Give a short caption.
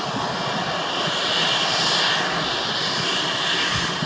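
Airbus A320-214's CFM56-5B turbofan engines running at low taxi power, a steady jet whine with a low hum that grows steadily louder as the airliner rolls slowly closer along the runway.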